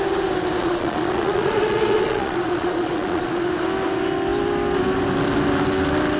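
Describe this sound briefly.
QAV250 quadcopter's four brushless motors and propellers whining, heard up close from a camera on the quad, their pitch swooping up and down with throttle changes.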